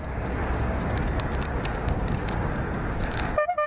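Wind and road noise on a camera riding on a bicycle, with faint high ticks. Just before the end there is a short car-horn toot.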